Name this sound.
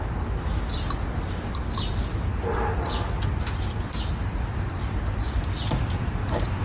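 bird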